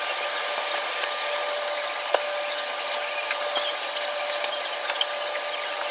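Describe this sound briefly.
Stacked commercial laundromat dryers running.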